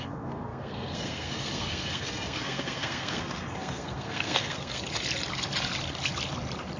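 Water washing and lapping against a small aluminium fishing boat's hull, with a steady low hum underneath.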